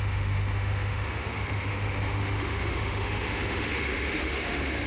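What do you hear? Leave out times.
Hürlimann tractors' diesel engines running, a steady low engine drone.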